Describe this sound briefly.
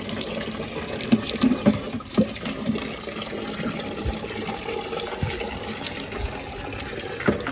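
Water running steadily from a tap into a plastic tub.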